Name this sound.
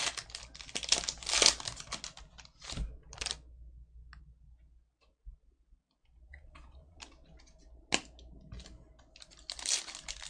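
plastic wrapper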